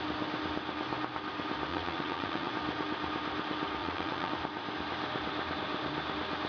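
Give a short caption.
Halm Super Jet two-colour envelope offset press running at speed, feeding and printing envelopes continuously.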